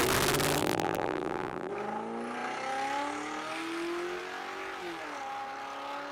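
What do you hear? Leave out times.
Car engine revving hard while the car drifts on loose dirt, with tyre and skid noise.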